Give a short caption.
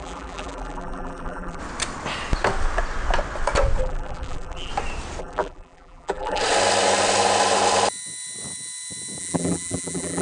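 Knocks and clatter as a small benchtop belt-and-disc sander is handled and adjusted.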